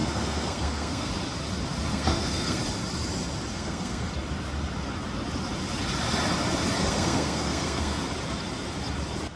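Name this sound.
ocean waves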